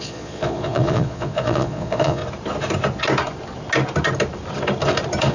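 Small screwdriver undoing the mounting screws of a Zalman liquid-cooler block over a CPU: irregular light metallic clicks and ticks, the loudest a little before the end.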